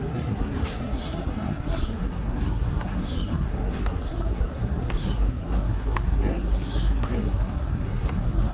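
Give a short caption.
Busy city street ambience.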